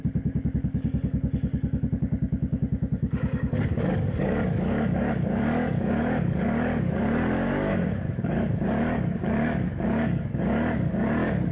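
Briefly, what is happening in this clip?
Kawasaki Brute Force 750 ATV's V-twin engine idling.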